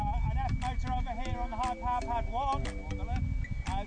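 Voices of people talking, not close to the microphone, over a steady low rumble of wind on the microphone.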